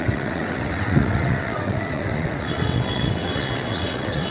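Steady outdoor noise of wind and sea surf, with birds calling: a run of short, high chirps from about halfway.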